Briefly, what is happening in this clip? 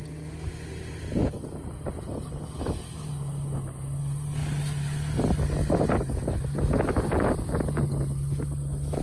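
Toyota Tacoma pickup's engine running at low, steady revs as it drives over rough dirt ground.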